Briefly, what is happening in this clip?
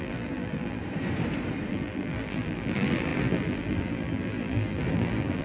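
Freight train cars rolling past: a steady rumble of steel wheels on rail with recurring clacks as the wheel trucks cross rail joints.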